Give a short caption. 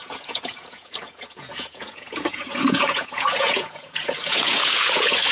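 Water being poured over a person bathing.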